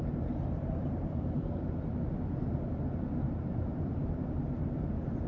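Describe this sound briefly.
Steady cabin noise of a Boeing 737-800 in flight, heard inside the cabin over the wing: the CFM56-7B turbofans and the airflow make a constant low rumble, with a faint steady hum running through it.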